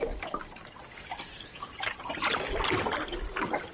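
Canoe paddle strokes in lake water: the blade dipping and pulling, with splashing and water dripping off it, the louder strokes coming about two and three seconds in.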